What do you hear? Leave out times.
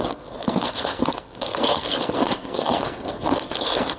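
Crushed shaved ice being bitten and chewed in the mouth, a continuous dense stream of crisp crunches and crackles.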